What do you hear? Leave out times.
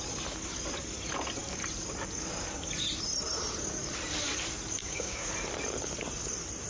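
Steady high-pitched drone of insects.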